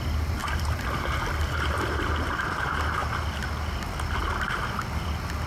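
Shallow creek water splashing and sloshing for a few seconds as hands scoop wet clay from the creek bed, over a steady low rumble.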